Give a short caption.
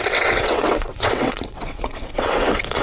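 Close-miked biting and tearing into a sticky glazed braised chicken leg.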